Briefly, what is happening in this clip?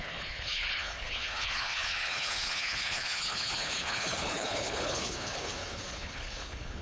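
Twin jet engines of a Su-25 attack jet at takeoff power on the runway: a steady high whine.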